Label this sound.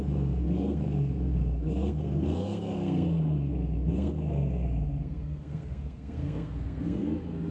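car exhaust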